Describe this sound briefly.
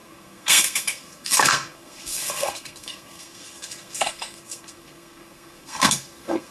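Short, separate rustles and clicks of a trading-card pack being opened and the cards handled.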